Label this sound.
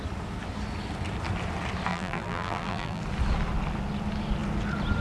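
wind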